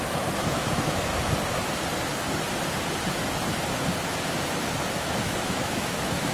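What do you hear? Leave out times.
Swollen, muddy river in flood churning over rocks: a steady rush of turbulent water.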